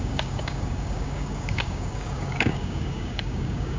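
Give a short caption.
Steady background noise with a thin, high, unchanging tone over it, and a few scattered sharp light clicks.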